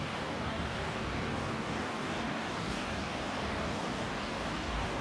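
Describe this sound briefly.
Steady, even rush of water: a rocky creek flowing, with rain starting to fall.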